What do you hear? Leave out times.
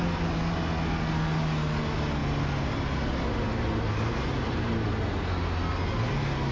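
Race car engine heard from inside its stripped cockpit while lapping a circuit. Its pitch climbs in long sweeps under acceleration and drops back at gear changes and under braking, over steady tyre and road noise.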